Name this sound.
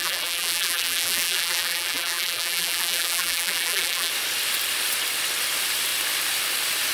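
frying meat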